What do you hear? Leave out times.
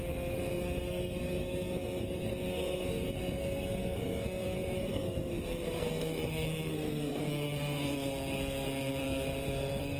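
100cc two-stroke kart engine running hard on track.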